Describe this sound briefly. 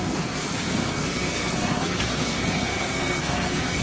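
Extrusion blow molding machine and its output conveyor running.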